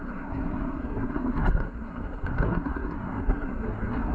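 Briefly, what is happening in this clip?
Bicycle riding along a paved road, heard through a handlebar-mounted action camera: a steady low rumble of wind and road noise.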